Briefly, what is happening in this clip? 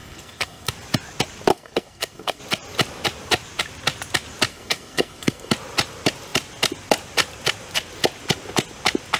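Wooden pestle pounding shallots, chillies, salt and herbs into a paste in a wooden mortar: a few scattered taps.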